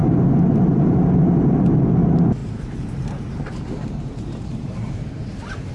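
Steady airliner cabin roar in flight, the engines and rushing air heard from a window seat. About two and a half seconds in it cuts off abruptly to the much quieter hum of the cabin on the ground, with a few faint clicks.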